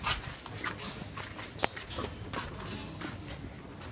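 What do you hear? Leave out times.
Scattered light knocks and shuffling of footsteps on a wooden deck, with rustling from the phone being handled.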